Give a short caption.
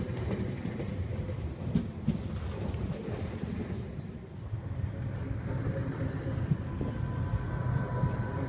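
SNCF Z 5300 stainless-steel electric multiple unit rolling along the platform. Its wheels clack over the rail joints over a steady low rumble and a faint even hum.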